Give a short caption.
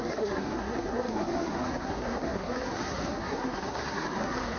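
Covered hopper cars of a long freight train rolling past close by: a steady, loud rumble of wheels on the rails with clickety-clack from the trucks.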